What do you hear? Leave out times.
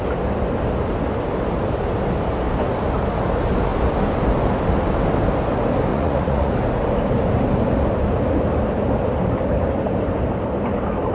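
Minnehaha Falls, a tall waterfall pouring into its plunge pool: a loud, steady rushing of falling water that keeps up without change.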